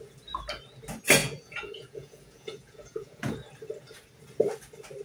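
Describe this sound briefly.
Cookware being handled on a stove: a steel pot and a wooden spoon clattering in a few separate knocks.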